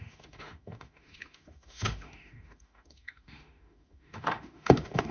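A person chewing and biting into a chocolate bar, with a few sharp crunches, the loudest about four and a half seconds in.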